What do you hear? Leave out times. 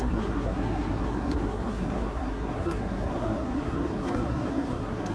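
Steady low roar of an airliner cabin in flight: engine and airflow noise, with a few light clicks scattered through it.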